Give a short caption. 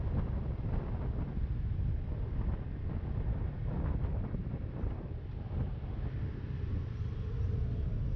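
AKT CR4 162 motorcycle's single-cylinder engine running on the move, with heavy wind rush on the microphone.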